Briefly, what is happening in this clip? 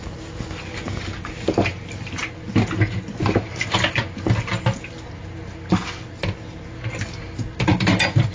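Raw shrimp being squeezed and kneaded by hand in a bowl of seasoning: scattered wet squelches and light taps of a plastic tub against the bowl, over a faint steady hum.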